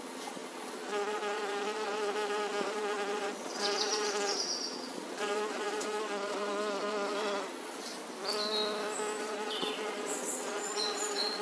Sound effects > Natural elements and explosions
Bumble bee examining flowers
A bumble bee in a garden in south-east England looking for pollen at 5pm in April
insect, bumble, uk, garden, pollen, summer, nature, field-recording, bee